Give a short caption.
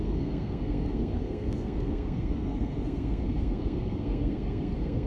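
Steady cabin noise inside an Airbus A320-family airliner in flight: an even, low rumble of engines and airflow.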